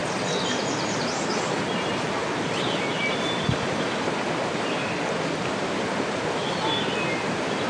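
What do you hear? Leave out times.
Steady rush of flowing creek water, with birds chirping now and then, including a few short, fast trills.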